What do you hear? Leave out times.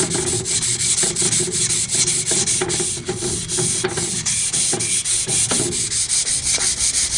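A strip of abrasive cloth is pulled rapidly back and forth around a steel cylinder from a bench vise, shoeshine style, sanding off old grease and crud.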